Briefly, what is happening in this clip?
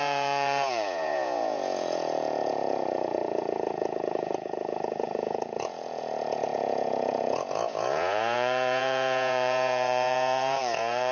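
Two-stroke chainsaw running at high revs while cutting wood, its pitch dipping repeatedly as the chain loads up in the cut.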